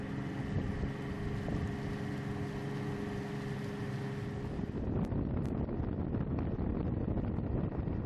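Bass boat's outboard motor running at speed, a steady engine drone, with wind buffeting the microphone. About five seconds in it gives way to a rougher rush of wind and water over the engine.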